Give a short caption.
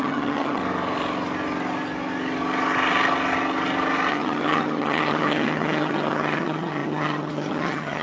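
Propeller engine of a single-engine aerobatic plane flying a display, its note rising and falling in pitch as it manoeuvres.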